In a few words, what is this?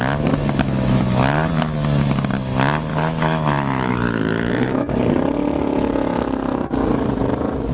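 motorcycle engine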